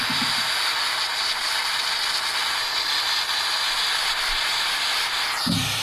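Small hose-fed pencil torch hissing steadily while its flame tip melts lumps of old solder off a radiator tank seam. Near the end the hiss falls in pitch, and a short low sound is heard.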